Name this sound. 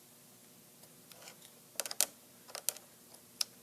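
scissors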